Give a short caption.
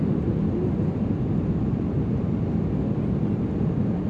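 Cabin noise inside an Airbus A320 during landing: a steady low rumble of the jet engines and rushing air, heard from a window seat by the wing.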